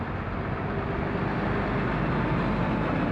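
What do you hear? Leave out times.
Road traffic on a roundabout: diesel lorries and a pickup truck driving past, engines running over steady tyre noise.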